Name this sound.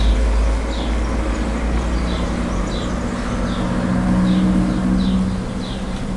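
bird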